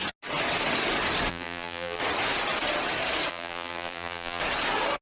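Heavy rain pouring down steadily, an even hiss that starts after a short break and cuts off abruptly near the end.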